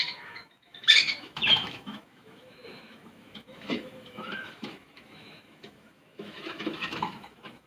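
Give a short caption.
Indian ringneck parakeets making scattered short squawks and chatter.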